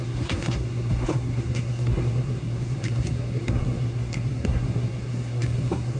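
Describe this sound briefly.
Chewing a bite of chicken sandwich with the mouth closed.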